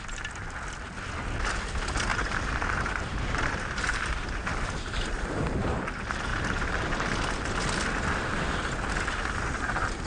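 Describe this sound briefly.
Downhill mountain bike descending fast on a dry gravel trail: wind rushing over the action camera's microphone and a steady low rumble of tyres on dirt, with small knocks over bumps.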